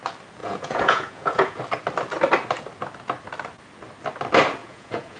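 Light clicks and rattles of plastic toy parts being handled as a small toy house is worked open, with one sharper, louder click about four seconds in.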